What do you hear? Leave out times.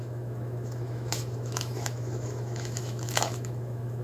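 Cellophane-wrapped fireworks assortment box being handled: scattered faint crinkles, taps and rustles.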